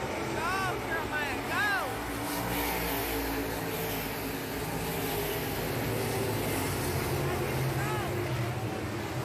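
A pack of dirt-track sport mod race cars running hard around the track, their engines a steady, continuous roar. A high voice yells a few short calls about half a second in and once more near the end.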